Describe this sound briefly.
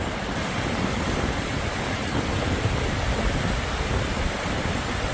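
Loud, steady rushing of the glacier-fed White River.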